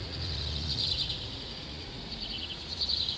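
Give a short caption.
Small birds chirping.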